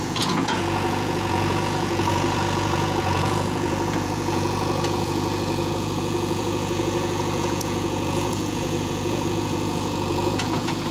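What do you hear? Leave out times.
JCB 3DX Eco backhoe loader's diesel engine running steadily under working load as the backhoe digs.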